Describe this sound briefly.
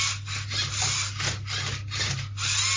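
Lego Mindstorms EV3 MindCub3r robot executing its Rubik's cube solve: the EV3 motors whir in quick short bursts with brief pauses, some rising in pitch, as the turntable spins the cube and the flipper arm tips it, plastic gears and cube layers clicking. A steady low hum runs underneath.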